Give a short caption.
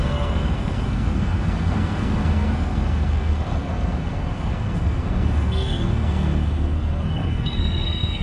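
Street traffic noise.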